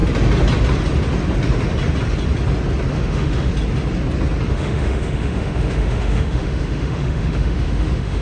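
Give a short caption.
New York City Subway 4 train running on the rails.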